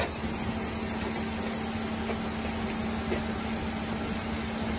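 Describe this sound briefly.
Slipform concrete curb machine running as it extrudes curb: a steady diesel-machinery drone with a constant hum.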